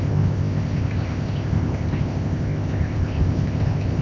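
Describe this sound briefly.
A steady low engine hum under a constant rushing noise, running evenly without a change in pitch.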